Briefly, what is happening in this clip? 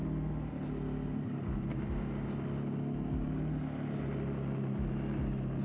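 CFMOTO CFORCE 600 ATV's single-cylinder four-stroke engine running steadily at an even, moderate speed while riding, with a few light knocks.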